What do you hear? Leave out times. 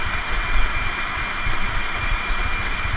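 Computer keyboard keys and mouse buttons clicking irregularly as Blender shortcuts are pressed, over a faint steady hiss with a thin high tone.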